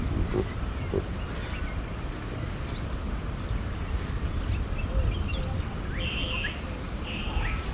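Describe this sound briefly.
Wild outdoor ambience: a steady low rumble under a steady high thin whine.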